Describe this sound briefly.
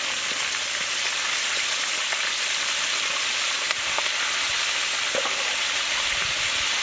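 Whole snakehead fish deep-frying in a wok of hot oil: a loud, dense sizzle.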